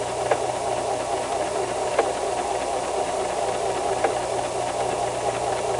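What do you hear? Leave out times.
White 1735 electric sewing machine running steadily, stitching forward and in reverse to darn a hole, with a few light clicks along the way.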